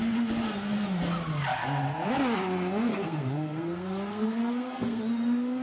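Škoda Fabia rally car engine coming down in revs as it brakes into a corner, then several quick throttle blips on downshifts, then revving up steadily as it accelerates away. A brief tyre squeal comes in the middle of the corner, and a single sharp crack comes near the end.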